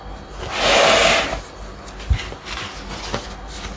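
A paper page of a large book turned by hand: a rustling swish of paper about a second in, then a short soft thump and a few faint paper-handling clicks.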